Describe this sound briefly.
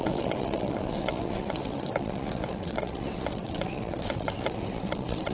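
Handcycle rolling along a road, heard from a camera mounted on the bike: steady wind and tyre noise with frequent small irregular clicks and rattles.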